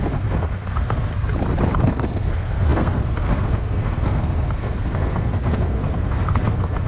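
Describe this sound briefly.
Steady wind noise and rumble on a moving vehicle's action-camera microphone.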